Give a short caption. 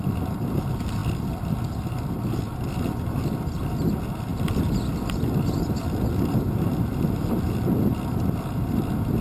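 Steady low rumble of wind and road vibration on a handlebar-mounted GoPro Hero 2 riding a bicycle along a paved path.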